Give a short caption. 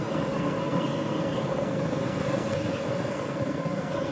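Street traffic.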